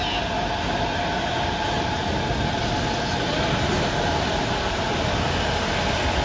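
Suspended monorail car passing overhead along its track beam: a steady rumble with a faint whine.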